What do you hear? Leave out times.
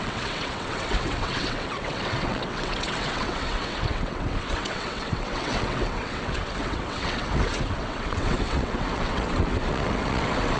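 Whitewater rapids on a steep creek rushing steadily and loudly, with wind buffeting the microphone.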